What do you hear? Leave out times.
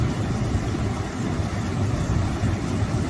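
Small waterfall pouring over a rock ledge into a shallow pool.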